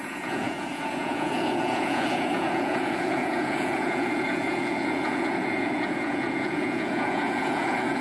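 Several F-16 Fighting Falcon jet engines running together after a group start, a steady rush of noise with high turbine whine over it. It grows louder about half a second in, then holds steady.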